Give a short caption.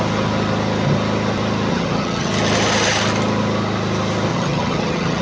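Industrial flatbed sewing machine running steadily as fabric is fed through.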